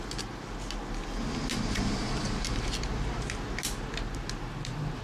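Scattered sharp clicks, about a dozen at irregular spacing, over a low steady hum.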